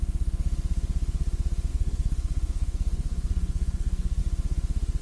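Steady low electrical hum with a fast, even pulsing, on the audio track of a VHS tape whose programme has ended.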